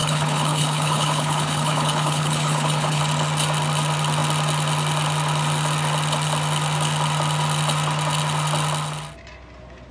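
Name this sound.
lathe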